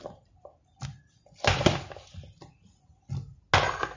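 Silicone spatula stirring chopped fruit and cream in a glass bowl: a few wet scraping strokes, the loudest about two seconds in and near the end.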